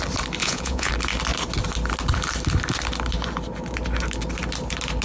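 Foil wrapper of an Upper Deck hockey card pack crinkling in the hands as it is handled and torn open: a dense run of short, sharp crackles.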